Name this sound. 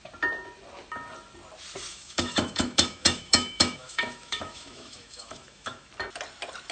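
frying pan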